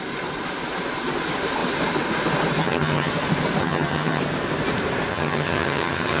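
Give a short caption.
Steam locomotive running with a rhythmic exhaust chuff.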